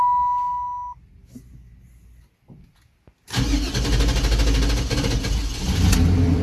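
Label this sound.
car engine starting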